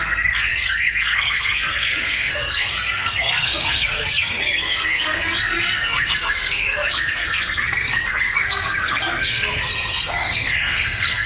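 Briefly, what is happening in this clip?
Many caged white-rumped shamas (murai batu) singing at once in competition: a dense, unbroken chorus of fast, overlapping whistled notes and trills.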